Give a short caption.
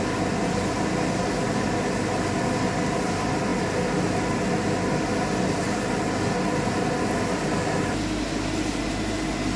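Drum coffee roaster's cooling tray running steadily: the stirring arm sweeps freshly roasted beans round the perforated tray while the fan draws air through them, a continuous machine whir with the churning of the beans. This is the cooling stage just after the roast is dropped.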